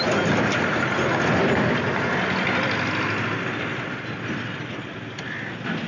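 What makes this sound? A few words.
motor vehicle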